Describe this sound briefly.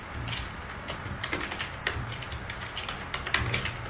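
Computer keyboard typing.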